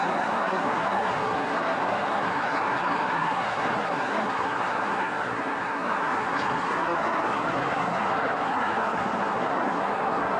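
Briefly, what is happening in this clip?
An electric multiple unit pulls away.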